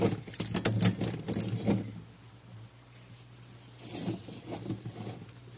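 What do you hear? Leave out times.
Groceries being put into a refrigerator: bottles and plastic packets knocking and rustling against the shelves and wire bottle rack in several loud bursts with smaller clicks between.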